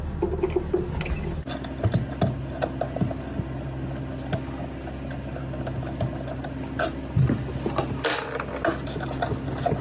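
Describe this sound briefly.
Hand tools clicking, clinking and tapping against the metal parts of a snowmobile engine during disassembly, in scattered strokes.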